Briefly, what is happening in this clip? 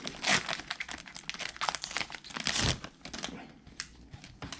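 Shiny foil wrapper of a SkyBox basketball card pack crinkling as gloved hands open it and pull the cards out.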